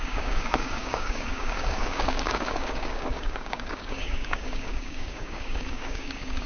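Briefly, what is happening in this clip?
Mountain bike riding over a dirt forest trail.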